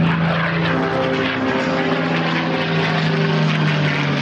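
P-51 Mustang's V-12 piston engine droning steadily in flight, its pitch sliding lower near the end as the fighter draws away.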